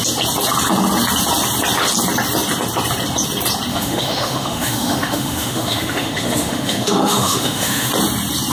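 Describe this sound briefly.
Dal kachori deep-frying in hot oil in a karahi.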